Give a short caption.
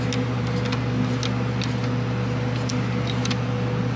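Scattered, irregular small metallic clicks and clinks as a 15 mm wrench turns out the top idler pulley bolt, over a steady low hum.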